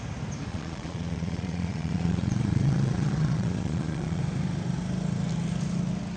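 A motor vehicle's engine running, a steady low hum that grows louder about two seconds in and then eases slightly.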